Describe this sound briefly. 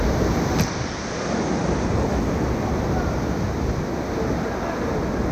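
Steady rushing of river whitewater in and below a rapid, heard from a raft.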